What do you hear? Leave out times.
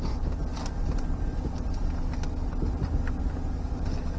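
Engine and road noise inside a moving vehicle on a woodland road: a steady low hum with scattered knocks and rattles.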